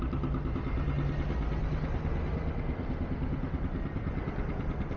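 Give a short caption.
An engine idling steadily, a low hum with a fast, even pulse.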